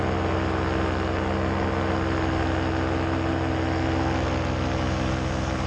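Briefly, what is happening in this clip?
Paramotor engine and propeller running steadily at cruise power in flight.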